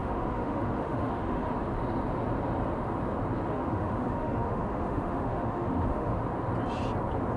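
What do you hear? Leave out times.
Steady in-car road and engine noise of a car cruising on a highway, picked up by a dashcam's microphone, with a faint steady whine.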